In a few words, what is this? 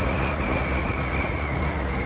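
motorcycle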